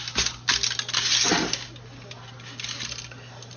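Aluminium foil crinkling and rustling with light clinks as a charred, roasted eggplant is handled and peeled on a foil-lined tray, busiest in the first two seconds and quieter after. A steady low hum runs underneath.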